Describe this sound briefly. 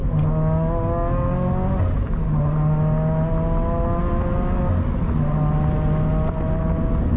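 Turbocharged 2013 Scion FR-S flat-four engine heard from inside the cabin, accelerating through the gears: the engine note climbs, drops at each upshift and climbs again several times.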